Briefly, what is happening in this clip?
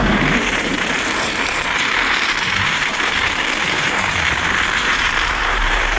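Steady rushing noise of riding a bicycle on a winter road, tyres and moving air.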